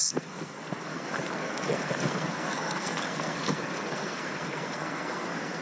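Steady wash of flowing river water with faint scattered ticks, opening with a brief loud high hiss in the first half-second.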